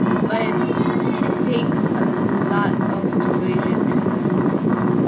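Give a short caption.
A loud, steady droning hum holding one fixed low tone throughout, with a woman's voice speaking now and then over it.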